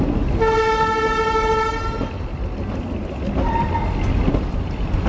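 Narrow-gauge train's horn sounding one steady toot of about a second and a half, over the rumble and clatter of the moving carriage.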